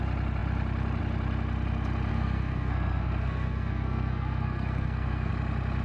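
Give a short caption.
1999 New Holland 4630 tractor's turbo diesel engine running as the tractor drives.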